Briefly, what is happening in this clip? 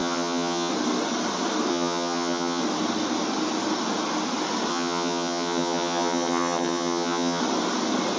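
Hand-held electric hair dryer running with a steady rush of air, blowing onto a freshly washed-out silk-screen frame to dry the mesh and stencil.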